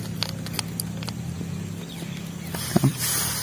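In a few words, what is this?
puffed rice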